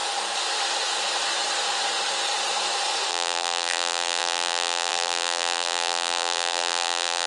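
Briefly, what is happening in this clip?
Steady rushing, fan-like hiss with a faint hum in it, unbroken throughout, with a few faint clicks.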